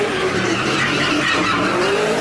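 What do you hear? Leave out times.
A car doing burnouts and donuts, tires squealing as the engine revs rise and fall over and over.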